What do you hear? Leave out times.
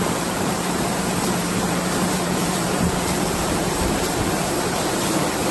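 Row of high-speed stamping presses running together, forming hollow plug pins from brass strip.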